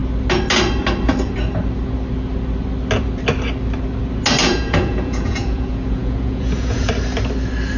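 Light metallic clicks and clinks over a steady low hum: a couple of sharper clinks about half a second in and about four and a half seconds in, with fainter ticks between.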